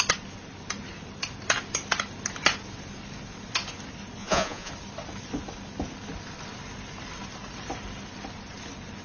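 Grated-carrot halwa sizzling in ghee in a pan while a wooden spatula stirs and scrapes through it. Sharp knocks of the spatula against the pan come every half second or so for the first few seconds, then the sizzle goes on more steadily.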